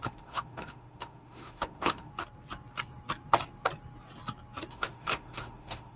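A deck of oracle cards being shuffled by hand: faint, light clicks and taps of card on card, about three or four a second, slightly irregular.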